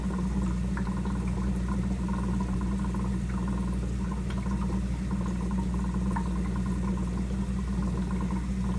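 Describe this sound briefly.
Aquarium aeration: a steady stream of air bubbles rising and bubbling at the water surface, with small pops scattered through it, over a steady low hum.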